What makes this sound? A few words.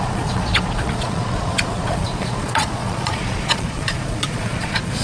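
eating utensils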